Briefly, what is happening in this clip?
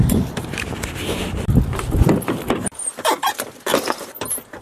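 Handling noises from loading a backpack into a car and getting in: rustling, clicks and knocks, with keys jangling.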